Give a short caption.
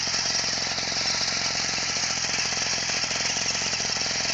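Walk-behind mower's Rotax engine running steadily under load as the machine cuts through tall grass.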